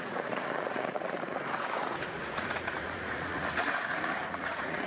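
Skateboard wheels rolling steadily over brick and concrete paving, a continuous rolling noise.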